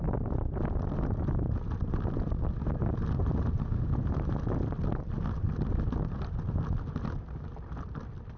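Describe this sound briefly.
Scooter riding over a gravel forest track: engine, tyres crunching on loose gravel and wind rushing on the microphone.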